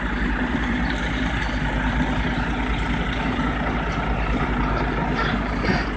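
Semi-trailer truck's diesel engine running steadily at low revs as the truck manoeuvres slowly, played back sped up threefold.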